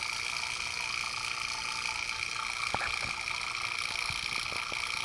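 Refrigeration vacuum pump running steadily while evacuating the system down into a deep micron vacuum: a steady whining hiss with a few faint clicks.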